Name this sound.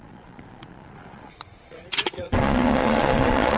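golf club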